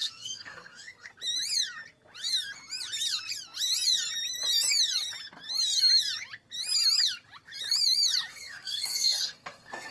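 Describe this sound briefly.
Newborn Asian palm civet kits squealing.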